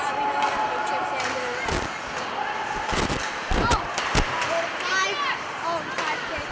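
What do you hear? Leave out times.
Ice hockey game sound: sharp cracks of sticks and the puck, with knocks against the boards scattered throughout, over echoing shouts from players and spectators.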